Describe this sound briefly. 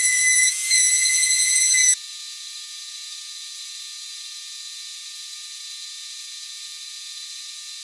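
Electric orbital sander running on a plywood countertop: a loud, high-pitched motor whine over the hiss of sandpaper on wood, rising and falling as it is pressed and moved.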